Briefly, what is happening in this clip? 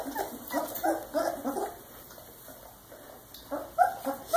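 A litter of three-week-old puppies whimpering and squeaking in short, high calls that come in bunches.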